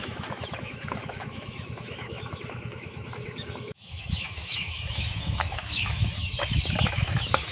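Rural outdoor ambience with birds chirping and scattered soft knocks and rustles. The sound cuts out abruptly about three and a half seconds in and comes back with the chirping busier.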